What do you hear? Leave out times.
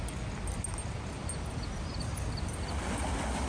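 Low, steady rumble of wind on a phone microphone with a few faint high chirps.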